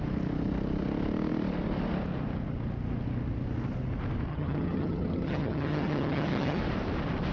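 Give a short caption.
Dirt bike engine running steadily as it is ridden, its pitch rising and falling as the throttle changes.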